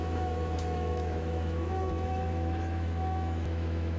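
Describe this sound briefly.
Skid-steer loader's diesel engine running steadily under working revs as the machine drives and shifts a metal creep feeder with its fork frame, a steady whine above the engine note. A few knocks of metal on metal.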